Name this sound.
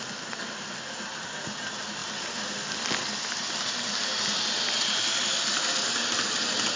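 model train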